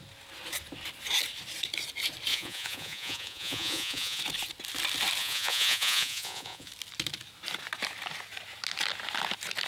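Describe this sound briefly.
Unboxing handling: a cardboard box's flaps pulled open and plastic bags and packing paper crinkling and rustling as ratchets are taken out.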